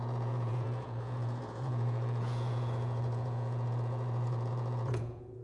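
Drain pump of an LG TurboDrum top-load washer running with a steady low electric hum. It falters briefly about a second in, then cuts out after a click near the end before starting again. The technician diagnoses a pump whose shaft is beginning to stick, so it sometimes starts and sometimes doesn't.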